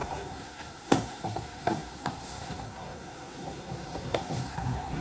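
Wooden spoon stirring chicken mince in a steel pot, with a few irregular knocks and scrapes against the pot over a steady sizzle of frying.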